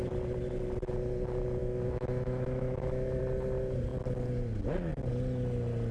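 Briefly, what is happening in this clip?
Suzuki sport motorcycle engine accelerating hard.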